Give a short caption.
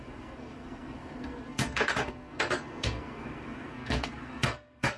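Kitchen scissors snipping the claws off raw chicken feet, with a plastic colander knocking against a stainless-steel sink.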